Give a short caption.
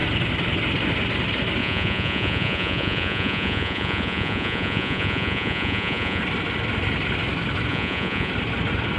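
Small fishing boat's engine running steadily at idle.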